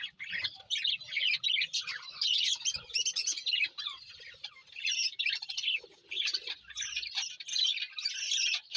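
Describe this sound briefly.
A flock of budgerigars chirping and chattering without a break, a dense mass of overlapping high chirps.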